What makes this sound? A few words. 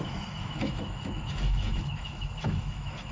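tools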